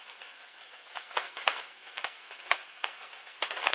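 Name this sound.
wind noise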